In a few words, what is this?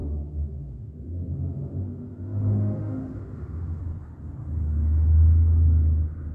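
rumble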